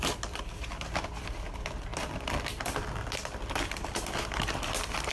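Cardboard snack box being opened and handled: irregular clicks and crackles of the packaging.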